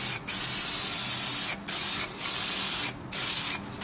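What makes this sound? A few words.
spray can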